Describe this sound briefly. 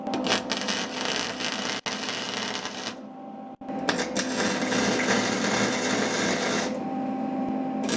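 Arc welder laying beads on a steel exhaust pipe: the arc gives a steady crackle that stops for a few short pauses between welds, with a low steady hum underneath.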